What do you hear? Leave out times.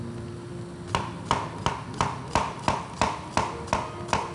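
A chef's knife slices through an onion on a cutting board.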